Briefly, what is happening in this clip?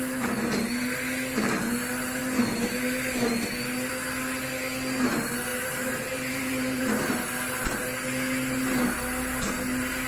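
Black & Decker GrassHog 800 W corded electric string trimmer running at a steady high pitch.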